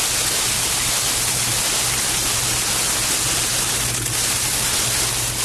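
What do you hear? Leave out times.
Clear plastic wrap crinkling and rustling close to the microphone as it is handled and gathered around a gift, in uneven stretches with short pauses.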